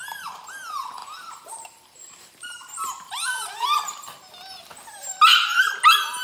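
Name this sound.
puppy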